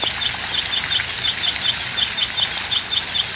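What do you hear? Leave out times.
Songbirds chirping and singing: scattered sharp down-slurred chirps.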